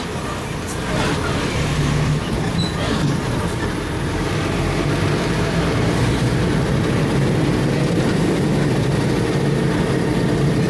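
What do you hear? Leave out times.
Engine and tyre noise of a motor vehicle driving steadily along a town street, heard from inside the cab as a continuous low hum that grows gradually louder.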